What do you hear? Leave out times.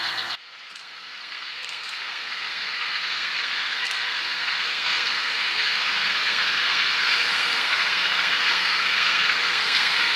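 A locomotive-hauled freight train of container and tank wagons passing at a distance.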